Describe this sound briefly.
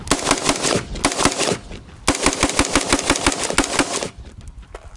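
Bushmaster MOE AR-15 in 5.56 firing rapid semi-automatic shots of cheap steel-cased 55-grain full metal jacket ammunition.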